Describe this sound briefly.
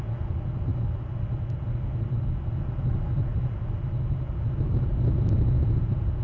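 Wind buffeting an outdoor camera microphone.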